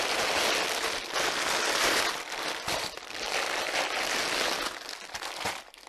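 Plastic courier mailer bag crinkling and rustling loudly as it is handled and opened, dying away near the end.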